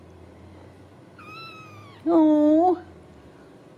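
Ragdoll kittens meowing twice: a thin, fainter high mew about one and a half seconds in, then a louder, lower meow just after two seconds.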